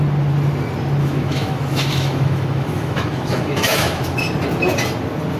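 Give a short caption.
Scattered clicks and knocks from someone handling a countertop popcorn machine.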